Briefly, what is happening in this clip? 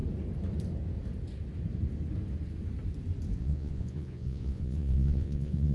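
Long, low rumble of thunder that swells and fades several times.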